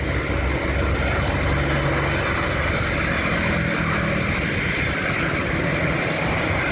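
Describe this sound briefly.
Jet airliner engines running at taxi power: a steady whine over a broad hum.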